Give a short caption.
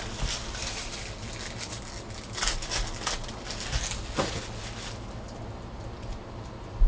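Foil wrappers of Panini Prizm basketball card packs crinkling and tearing as the packs are opened, with trading cards being handled and stacked. Faint, irregular rustles and clicks.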